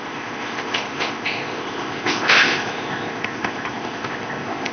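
A hand softly patting a small dog's furry back, heard as a few faint taps, with one short rush of rustling noise about two and a half seconds in.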